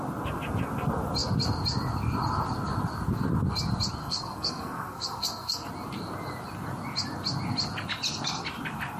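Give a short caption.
Small birds chirping in short, quickly repeated calls over a low rushing wind.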